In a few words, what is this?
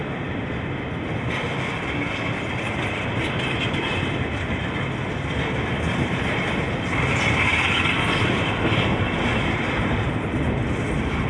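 freight train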